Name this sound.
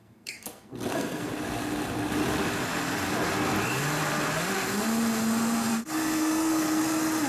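blender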